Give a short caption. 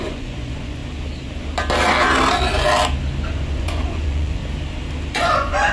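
Metal spatula stirring and scraping through fish sambal gravy in an aluminium wok.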